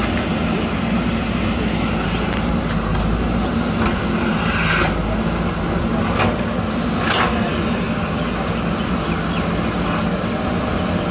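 JCB backhoe loader's diesel engine running steadily as the machine backs up with its front loader bucket. Two sharp knocks about a second apart a little past the middle, the first the louder.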